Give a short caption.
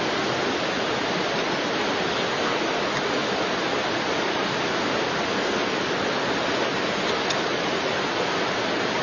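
A steady, even rushing noise like running water, with a few faint ticks.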